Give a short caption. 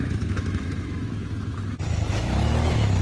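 ATV engines running at low speed.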